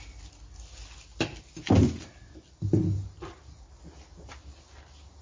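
Handling noise from a cut apple branch laden with fruit: a sharp click, then a loud thump, then a softer thump about a second later.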